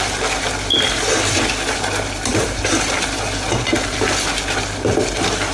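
Spoon stirring almost-cooked risotto in a saucepan: faint, wet scraping with light knocks of the spoon against the pan now and then, one a little sharper about four and a half seconds in.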